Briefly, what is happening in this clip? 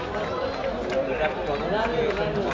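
Several men's voices talking and calling out at once, overlapping and unclear, over a steady low rumble.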